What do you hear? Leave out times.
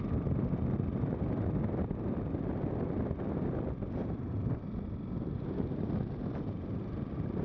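Single-cylinder 5 hp Briggs & Stratton lawnmower engine driving a homemade motorized bicycle, running steadily under way.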